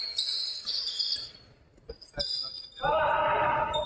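Basketball shoes squeaking on a gym's wooden floor in several short high squeaks, with a basketball bouncing during play. A voice calls out briefly near the end.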